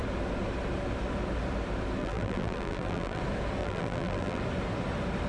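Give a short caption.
Cockpit noise of an ATR turboprop airliner on the runway.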